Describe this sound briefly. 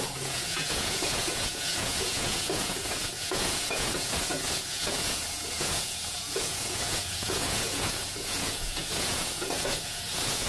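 Onion and tomato sizzling in hot oil in a stainless steel pot, stirred with a long-handled spoon that scrapes and clicks against the pot over a steady frying hiss.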